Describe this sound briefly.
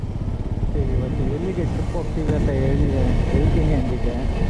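Motorcycle riding at speed with heavy wind rumble on the microphone.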